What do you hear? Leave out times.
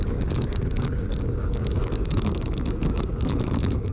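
Loud, steady wind rushing over the microphone of a camera on a bicycle descending at speed.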